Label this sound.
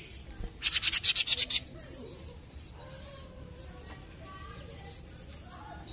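songbird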